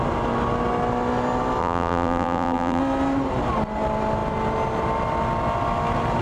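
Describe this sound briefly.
Lotus Exige S engine under hard acceleration, heard from inside the cabin.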